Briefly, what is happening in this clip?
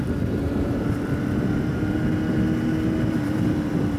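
Kawasaki ZX-10R's inline-four engine under way in traffic.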